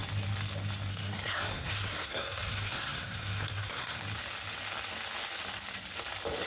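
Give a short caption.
Slices of Chinese New Year cake sizzling as they pan-fry in oil in a wok, with a spatula now and then scraping and clicking against the wok as pieces are turned and lifted out.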